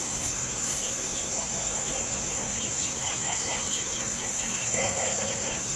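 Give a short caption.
Crickets and other insects calling.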